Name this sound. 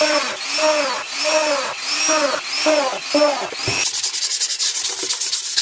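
sanding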